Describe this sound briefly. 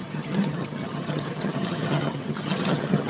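Reindeer hooves crunching and clopping irregularly on packed snow as it walks, pulling a sleigh, over the sleigh's gritty hiss on the snow.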